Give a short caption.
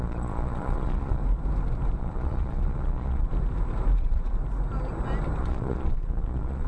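Car driving on a country road, heard from inside the cabin: a steady low rumble of engine and tyre noise as it picks up speed.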